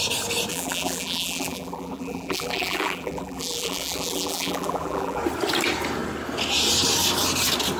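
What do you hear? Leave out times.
1000-grit sandpaper rubbed back and forth by hand over a plastic headlight lens, wet-sanding off the hazy, yellowed surface.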